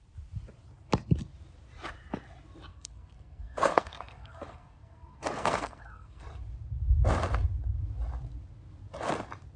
footsteps on gravel